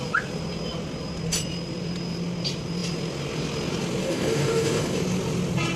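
A few light clicks and knocks of plastic car side-mirror housing parts being handled, over a steady hum of traffic.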